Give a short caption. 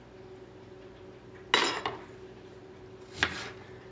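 A metal kitchen knife clattering against a plastic cutting board while cucumber is cut into rings.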